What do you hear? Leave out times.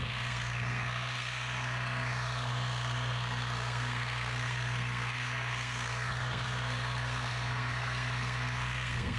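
Belarus MTZ 892 tractor's four-cylinder diesel engine running steadily under load, pulling a mounted reversible plough through the soil.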